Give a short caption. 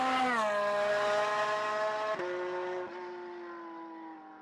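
Porsche 718 GT4 RS 4.0-litre flat-six with Dundon street headers and V11 muffler, accelerating hard in two flybys. Its pitch rises and drops at each upshift as the car approaches and passes.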